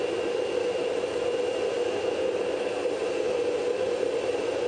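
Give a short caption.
Homemade gas forge running, its burner fed by a vacuum cleaner used as the blower.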